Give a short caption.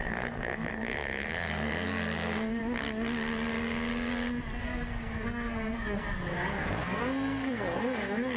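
Onboard sound of a small motocross racing bike's engine held at high revs. Its pitch stays nearly level, with short dips and steps up and down as the throttle and gears change. A rushing noise, typical of wind on the mounted camera, runs under it.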